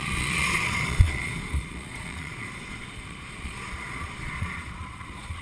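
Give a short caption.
Dirt bike engines passing by on a race trail, their pitch gliding down as they go past, over gusty wind noise on a helmet-mounted camera's microphone.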